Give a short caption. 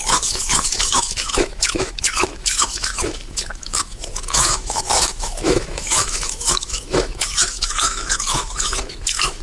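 Close-miked mouth crunching and chewing of powdery freezer frost (white ice), a dense run of crackly crunches from repeated bites, over a steady low hum.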